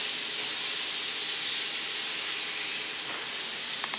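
A steady, even hiss with a faint hum beneath it, unchanging throughout.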